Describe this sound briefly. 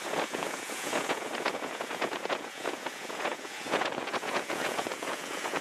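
A moving car heard from inside the cabin: steady road and wind noise with a dense crackle on the microphone throughout.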